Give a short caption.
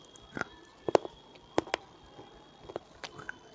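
Dry baked clay crunched between the teeth close to the microphone.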